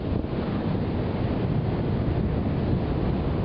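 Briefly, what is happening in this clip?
Steady wind buffeting the microphone, with the wash of surf on the shore.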